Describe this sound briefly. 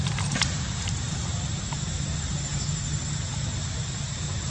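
Steady low rumble of outdoor background noise.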